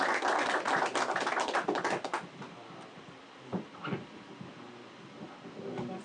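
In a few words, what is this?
applause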